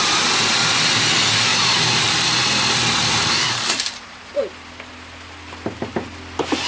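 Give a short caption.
Electric drill boring into a block of wood with a spade bit, its motor whining steadily under load.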